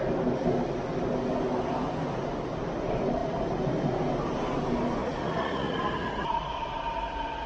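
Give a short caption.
Istanbul M4 line metro train running into an underground station and braking: a steady rumble of wheels and motors.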